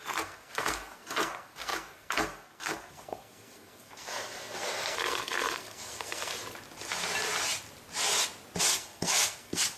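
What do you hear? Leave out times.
Chef's knife chopping macadamia nuts on a plastic cutting board.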